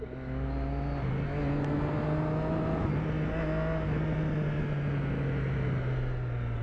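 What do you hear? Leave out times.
Motorcycle engine under way.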